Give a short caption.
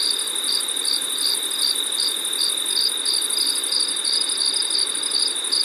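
Insects chirping, in a cricket-like chorus.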